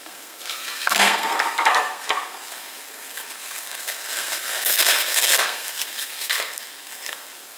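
Handling noises: scraping and rubbing with light clicks and clatter, in two clusters about a second in and around five seconds in, with smaller scrapes between.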